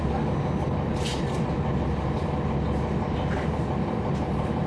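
Cabin sound of a 2011 NABI 416.15 (40-SFW) transit bus heard from the rear seats: its Cummins ISL9 diesel and driveline running with a steady low drone, with a few faint rattles.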